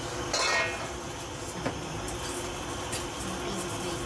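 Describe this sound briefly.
Kitchenware handling.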